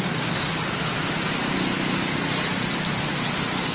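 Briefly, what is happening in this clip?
Steady low background rumble.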